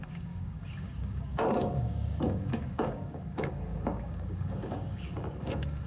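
Sharp metallic clicks and knocks as a backhoe loader's tank filler cap and padlock are handled, with one louder knock about one and a half seconds in and several lighter clicks after it, over a steady low rumble.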